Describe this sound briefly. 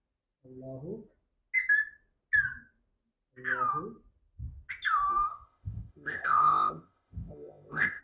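Alexandrine parakeet giving a string of short, high whistles and squawky calls, several sliding down in pitch, alternating with low mumbled chatter like mimicked speech.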